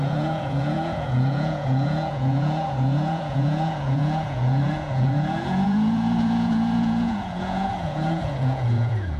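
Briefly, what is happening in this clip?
FSO Polonez with a 1.4-litre 16-valve engine doing a burnout.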